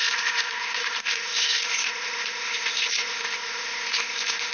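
Scattered light knocks, clicks and scrapes of the cast-iron milling-machine saddle and the wheeled shop crane as the saddle is eased onto the knee, over a faint steady hum.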